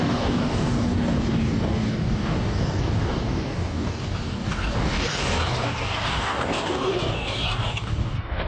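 Wind rushing over a motorcycle rider's helmet camera at speed, with the bike's engine running steadily underneath. About halfway through, the noise turns harsher and brighter as the motorcycle crashes and goes down on the road.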